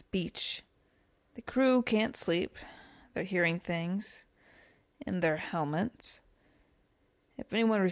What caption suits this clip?
Speech > Solo speech
“Signal from Orbit” (sci-fi / eerie / transmission log)
A tense, cryptic message from a doomed crew—ideal for sci-fi thrillers, ARGs, or creepy audio logs.
scifi, Script, spacehorror, transmissionscript